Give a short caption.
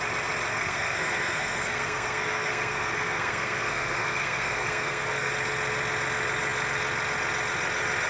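John Deere tractor's diesel engine running steadily, heard from inside the cab.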